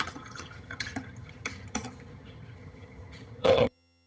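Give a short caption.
Thick ice apple smoothie pouring from a blender jar into a glass.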